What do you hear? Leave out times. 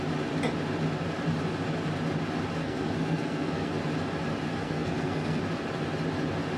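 Steady background hiss with a low hum.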